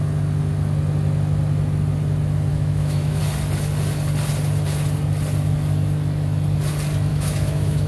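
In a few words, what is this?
wood chipper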